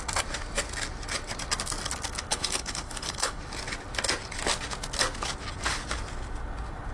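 Hand sanding and handling of a small 3D-printed ABS plastic part: irregular light clicks and short scratchy rubs of sandpaper against plastic, thinning out near the end.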